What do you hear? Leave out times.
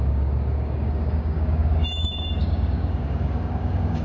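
Diesel-hauled train running by, its engine hum and rail rumble growing louder over the stretch.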